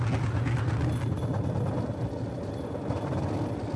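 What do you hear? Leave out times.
Engine of a Cambodian norry (small rail trolley) running steadily while it travels along the track: a constant low hum with a haze of running noise over it.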